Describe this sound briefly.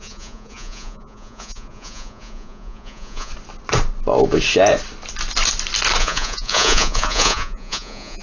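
Baseball card pack wrapper being torn open and crinkled in the hands.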